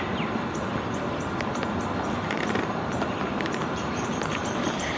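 Small birds chirping in short, high notes over steady outdoor hiss, with a brief trill at the start and a few soft clicks and rustles.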